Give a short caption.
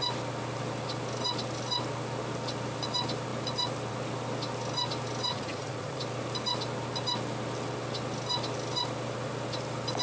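Desktop computer tower giving short, high beeps over and over at a regular pace, with a steady low hum underneath and a couple of brief knocks.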